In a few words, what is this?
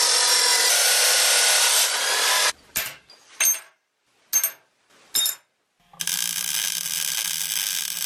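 MIG welder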